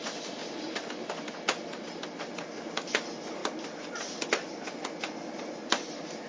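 Steady running noise inside a moving train carriage, with irregular sharp clicks and knocks scattered through it.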